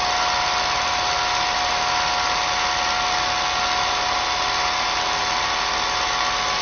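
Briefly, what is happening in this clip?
Home-movie film projector running steadily, its motor and film mechanism making a constant mechanical noise, with a faint whine that comes and goes.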